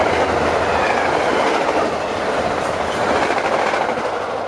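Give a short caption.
A Metro-North train of Shoreliner coaches passing through at speed.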